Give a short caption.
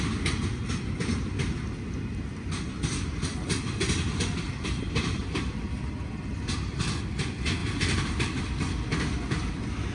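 Freight train of boxcars and tank cars rolling past at close range, its wheels clacking rapidly and continuously over the track joints above a steady low rumble.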